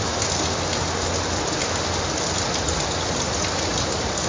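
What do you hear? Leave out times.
Gentle rain falling steadily: an even hiss with scattered sharper drop ticks.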